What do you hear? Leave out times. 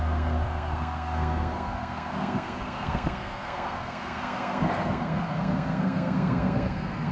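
John Deere 7610 tractor's six-cylinder diesel engine running steadily while clearing snow with its front bucket.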